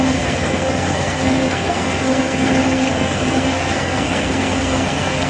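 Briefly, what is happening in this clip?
Tata bus's front-mounted engine running steadily at low speed as the bus creeps forward onto a service pit, a continuous engine hum with no sudden events.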